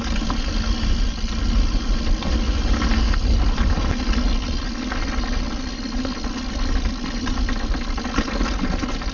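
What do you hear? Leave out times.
Mountain bike riding down a rough downhill trail: a steady low rumble of wind and tyres on the camera, with a continuous hum and rattle of the bike throughout.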